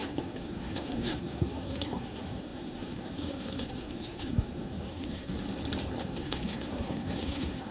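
Serrated knife digging and scraping into raw potato flesh, a run of small irregular crunches as a hole is hollowed out. Boiling water hisses faintly and steadily underneath.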